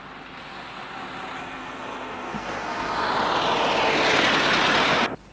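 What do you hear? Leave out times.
Vintage Ford Model T driving past close by.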